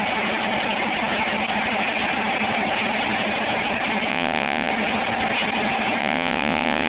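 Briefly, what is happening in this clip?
Toyota 4Runner's 2.4-litre four-cylinder diesel running hard in a burnout, its wheels spinning and smoking, a loud steady sound that barely changes.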